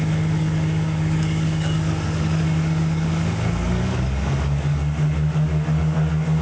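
Engines of a twin-engined propeller plane running steadily, heard from inside the cabin. About halfway through the pitch shifts briefly, and afterwards the engine sound carries a pulsing beat.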